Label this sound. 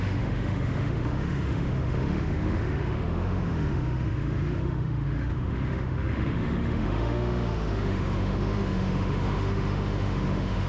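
ATV engine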